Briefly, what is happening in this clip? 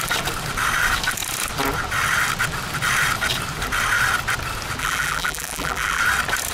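A bicycle being ridden on a paved street: road and wind noise with the bike's frequent small rattles and clicks.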